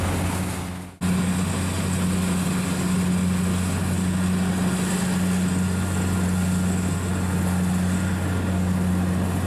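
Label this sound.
combine harvester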